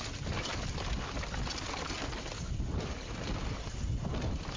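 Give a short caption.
Wind buffeting the microphone of an action camera on a mountain bike descending fast, over the rumble and crunch of tyres on dry dirt and the rattle of the bike over bumps. The noise is steady and rough throughout, with no pauses.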